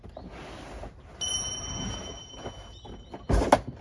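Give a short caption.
Gear being loaded into a kei-truck camper shell.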